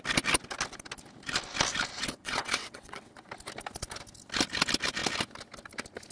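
Several US coins dropped one after another into a 3D-printed PLA coin sorter, clicking and clattering against its plastic and each other as they fall through. They come in several short bursts of sharp clicks.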